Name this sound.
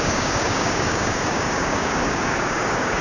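surf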